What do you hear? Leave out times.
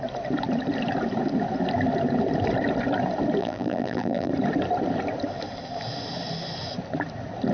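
A scuba diver breathing through a regulator underwater, five slow breaths.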